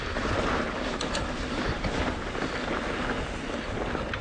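Wind buffeting a GoPro's microphone and the tyres of a Trek Slash 7 mountain bike rolling fast over dirt singletrack, with a few sharp clicks and rattles from the bike: two close together about a second in and one near the end.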